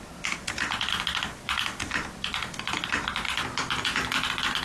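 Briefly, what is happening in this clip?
GEON F1-8K mechanical keyboard with a polycarbonate bottom case and 'Samsin jjajang' black linear switches being typed on fast, keys bottoming out with a high-pitched clack. Runs of rapid keystrokes are broken by a few brief pauses.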